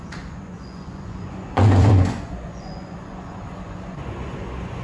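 Wooden front door of a flat swinging shut, landing in its frame with a single heavy thud about two seconds in.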